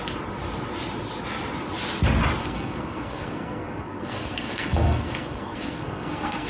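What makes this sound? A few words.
wardrobe door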